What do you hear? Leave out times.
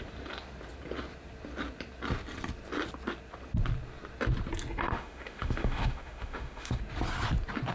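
A person eating crunchy fried food.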